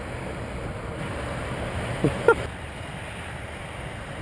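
Steady wind noise buffeting the microphone, with a short vocal sound about two and a half seconds in.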